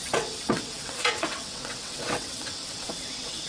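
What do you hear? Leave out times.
A machete blade chopping into a bamboo post in irregular sharp knocks, hacking out a mortise hole.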